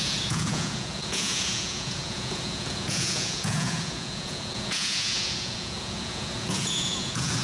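Volleyballs being hit and bouncing on a sport-court floor: about eight sharp smacks, roughly one every second, most in close pairs, echoing in a large empty gym. A faint steady high hum runs underneath.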